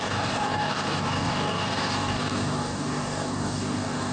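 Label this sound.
motor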